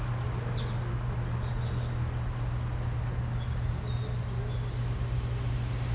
Downstairs is a repair shop, cars passing by, birds, airplanes... Nice spot! Recorded with a Perception 220, to a Fast-Track Pro on Logic.